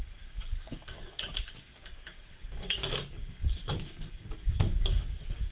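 Irregular metallic clicks and knocks as a .50 BMG cartridge is loaded into a Safety Harbor Firearms SHTF 50 rifle and its action is handled, the loudest about three seconds in.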